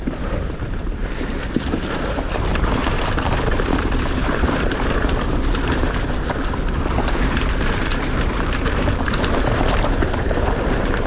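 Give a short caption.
Mountain bike riding fast down a dirt forest trail: tyres rolling over dirt and dry leaves, the bike rattling and knocking over bumps, and wind rushing on the microphone.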